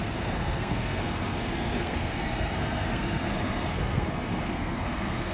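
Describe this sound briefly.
Steady jet whine and hiss of an Airbus A330-223F freighter's Pratt & Whitney PW4000 engines running at low power while the aircraft is pushed back by a tug.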